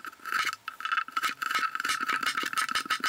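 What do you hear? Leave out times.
Dry rice poured into a glass bowl with a brief rattle, a light knock.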